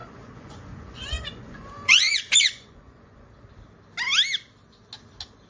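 Indian ringneck parakeet giving short, pitched calls in three bursts, the loudest a double call about two seconds in. Four quick, evenly spaced clicks follow near the end.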